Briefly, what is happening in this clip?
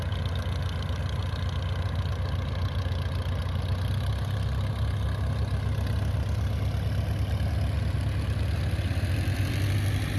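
Luscombe light aircraft's piston engine and propeller running steadily at low taxi power, close by.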